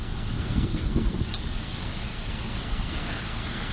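Low, uneven rumble of wind buffeting the microphone, with a faint click about one and a half seconds in.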